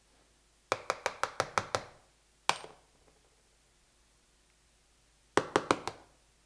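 Hard metal tools struck repeatedly against a smartphone's glass screen. There is a quick run of about seven sharp clicks about half a second in, a single click about a second later, and four more near the end, this last set from the tips of side cutters.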